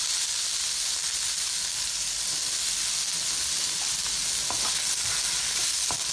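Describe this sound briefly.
Sliced onions, ginger and garlic sizzling steadily as they fry in hot oil in a non-stick pan, with scattered clicks and scrapes of a wooden spoon against the pan as they are stirred.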